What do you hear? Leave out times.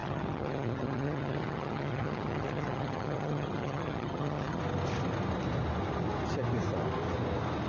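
Steady traffic noise from a busy multi-lane city street, cars and a bus passing.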